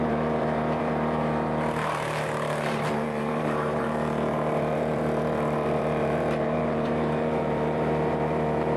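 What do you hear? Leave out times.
Morbark M12R wood chipper's 84 hp Caterpillar diesel engine running steadily at working speed.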